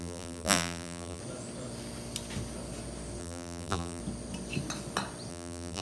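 Golf balls clicking against one another and against the driver's head as a ball is raked out of the range-ball tray onto the mat, a run of light clicks in the second half. One sharper knock about half a second in. Steady insect chirring underneath.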